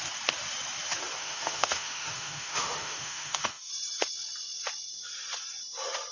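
Insects shrilling steadily and high-pitched in tropical vegetation, with scattered clicks and rustles. About four seconds in the sound drops away suddenly at a cut, leaving a quieter high insect chorus with a few clicks.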